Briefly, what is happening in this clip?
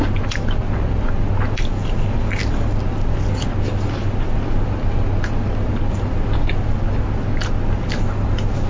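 Close-miked eating: a person biting and chewing breaded fried food from a skewer, with scattered sharp clicks as it is chewed. A steady low hum runs underneath.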